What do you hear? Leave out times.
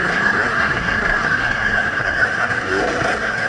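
Go-kart engine heard from the driver's seat while lapping, its revs climbing and falling off again several times as the driver lifts for the corners.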